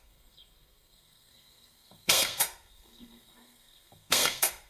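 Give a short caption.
MPS Technology C2 air-driven gas booster pumping a small cylinder up toward 220 bar.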